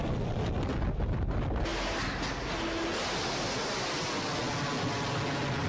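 Missile launch: a sudden blast, then a loud, steady rushing noise from the rocket motor that grows hissier about two and a half seconds in.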